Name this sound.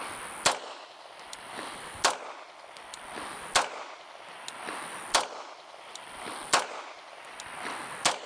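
pistol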